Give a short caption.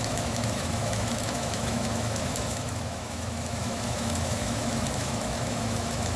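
Skewered eel fillets sizzling over charcoal on a wire grill, with scattered small crackles and a steady low hum underneath.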